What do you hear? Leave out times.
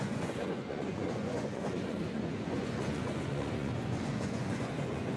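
Double-stack intermodal container well cars of a freight train rolling past close by: a steady, loud rumble and clatter of steel wheels on the rails, with a faint high wheel squeal here and there.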